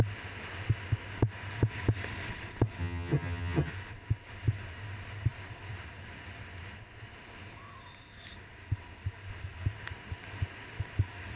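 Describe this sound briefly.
Salomon Quest 105 skis sliding and turning on snow, a steady hiss, with wind buffeting the microphone in low rumbles and many sharp thumps from the run's bumps.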